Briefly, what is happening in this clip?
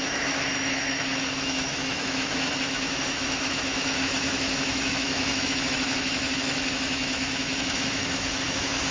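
Tricopter's brushless motors and propellers running steadily, heard through the camera on the craft: a constant buzzing drone under a rush of air, with a faint high whine that wavers in pitch now and then as the throttle changes.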